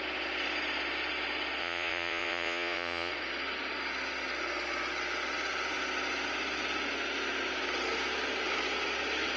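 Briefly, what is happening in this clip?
Sugarcane loader's diesel engine running with a steady mechanical clatter as it works the cane.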